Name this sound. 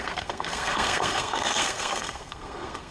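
footsteps on leaves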